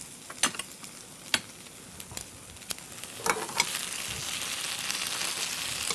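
A few light clicks of metal utensils, then from about three and a half seconds in, green beans sizzling in a hot skillet as they are turned with metal tongs, the steady hiss growing slightly louder.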